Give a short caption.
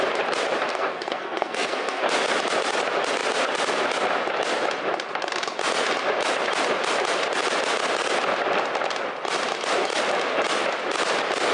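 Fireworks display: a continuous, dense barrage of rapid, overlapping bangs and crackle from bursting aerial fireworks.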